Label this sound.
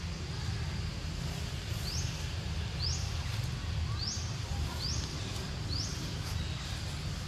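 bird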